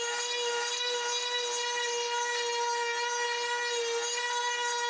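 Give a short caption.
Small high-speed power carving tool running with a steady high whine while cutting into wood.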